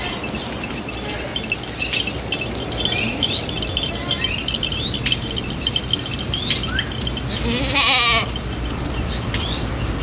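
A herd of long-haired Kashmiri goats walking on a paved road, hooves tapping and clicking on the asphalt. About seven and a half seconds in, one goat gives a loud, wavering bleat.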